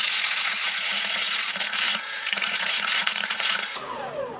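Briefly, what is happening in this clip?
Electric hand mixer running, its wire beaters churning mashed potatoes in a stainless steel stock pot.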